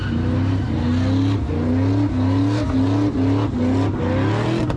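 A car engine revved hard in repeated rising surges, about two a second, each falling back sharply, over a steady low exhaust drone: a car doing a burnout or donuts in thick tire smoke.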